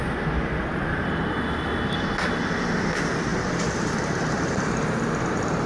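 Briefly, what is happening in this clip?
Steady noise of road traffic, with a few short sharp clicks.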